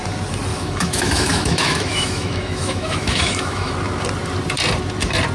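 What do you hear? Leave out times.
Supercooled Coca-Cola vending machine dispensing a plastic bottle, over a steady low hum.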